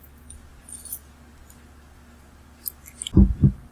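A few faint computer-mouse clicks, about a second in and again around three seconds in.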